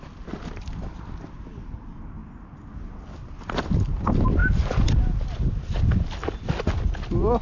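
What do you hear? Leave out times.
Walking outdoors with dogs: footsteps and paws on grass and irregular thuds.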